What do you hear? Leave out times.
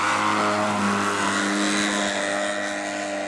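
Motor and propeller of an Extreme Flight Extra radio-controlled aerobatic plane, buzzing steadily with a strong pitched note.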